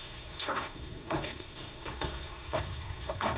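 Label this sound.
spatula stirring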